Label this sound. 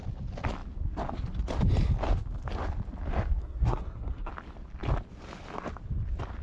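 footsteps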